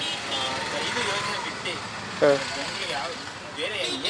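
Street ambience of passing traffic with faint background voices, and a man's short 'haan' about two and a half seconds in.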